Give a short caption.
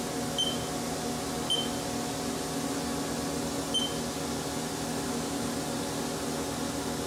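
Haas CNC control keypad beeping as keys are pressed.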